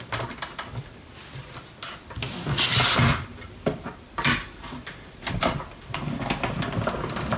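Die-cutting and embossing machine in use: a few sharp clacks of the cutting plates being set on the bed, the loudest about two and a half seconds in, then a steady grinding rumble from about five and a half seconds in as the crank is turned and the plate sandwich with the embossing piece rolls through.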